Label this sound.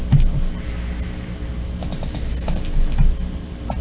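computer mouse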